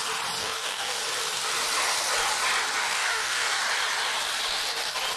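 Lionel electric model train running on its track: a steady mechanical whir and rattle of motor, gears and wheels, a little louder in the middle as the cars pass close.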